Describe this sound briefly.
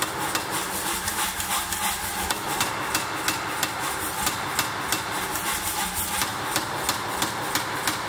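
Power hammer striking a glowing bar of hot steel in rapid, steady repeated blows, with the machine's motor running underneath.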